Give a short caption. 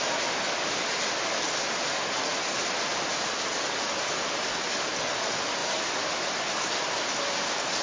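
Heavy rain falling in a steady hiss, getting slightly quieter over time.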